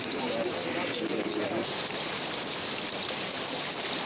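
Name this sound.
river water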